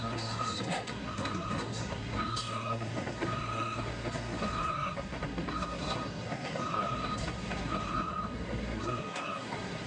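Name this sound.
excavator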